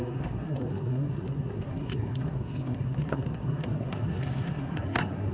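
Car engine and road noise heard from inside the cabin as a steady low drone, with two faint clicks, a little after one and a half seconds in and near the end.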